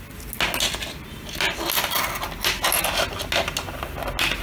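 Irregular clicks and clinks of small hard parts being handled, the sharpest one near the end.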